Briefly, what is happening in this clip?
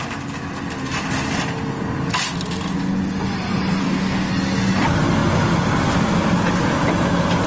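Volvo EC750 excavator's diesel engine and hydraulics running and changing with the load as the bucket digs and lifts, with scraping and the clatter of dirt and stones spilling from the bucket.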